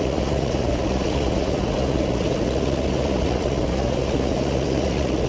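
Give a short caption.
Propeller aircraft's engine idling steadily on the ground, a constant drone with the propeller turning and no change in engine speed.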